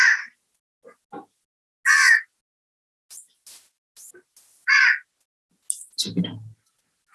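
A crow cawing four times, one short harsh caw about every two and a half seconds. Faint mouse clicks between the caws.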